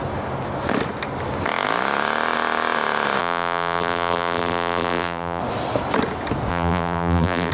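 Ohlsson & Rice 23 two-stroke spark-ignition model engine being hand-started by flicking the wooden prop. After a couple of sharp prop-flick clicks it fires about one and a half seconds in and runs for about three and a half seconds, pitch climbing then sagging, before it dies; a few more flick clicks follow. This is a brief catch during first-start setup, with the needle valve and ignition timing not yet set.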